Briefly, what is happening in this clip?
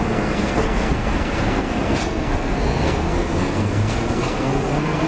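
Soviet-built 81-717/81-714 metro train standing at the platform with a steady hum.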